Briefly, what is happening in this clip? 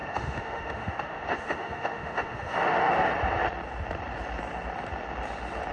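National Panasonic RF-858D portable radio being tuned on the shortwave band: a steady hiss with crackles of weak reception.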